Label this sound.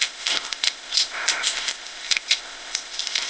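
plastic model kit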